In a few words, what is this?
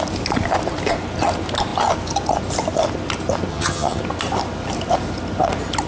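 chewing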